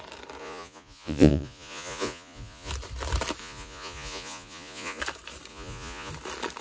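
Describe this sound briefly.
A blue plastic bubble mailer crinkling and tearing as it is pulled open by hand.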